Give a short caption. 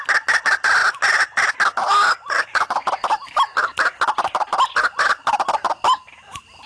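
White-breasted waterhens (ruak-ruak) calling: a loud, rapid run of harsh repeated notes, the lure call used to draw the birds to a snare.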